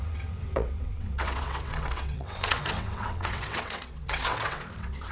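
Table knife scraping butter across toast, in a run of short rasping strokes from about a second in.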